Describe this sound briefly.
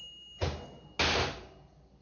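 Oven door being opened and shut and a baking pan handled as a baked pound cake is taken out.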